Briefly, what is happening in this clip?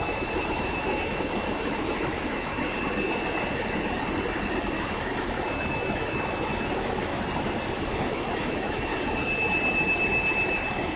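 Samhoor Precision-45HK gantry-type high-speed punching press running: a rapid, even mechanical clatter with a constant high whine over it.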